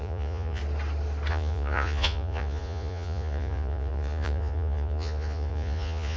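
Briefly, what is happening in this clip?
Paper pages of a softcover photobook being turned and handled by hand, giving soft rustles and slides.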